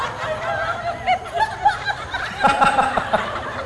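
Audience laughing and chuckling, with a louder burst of laughter about two and a half seconds in.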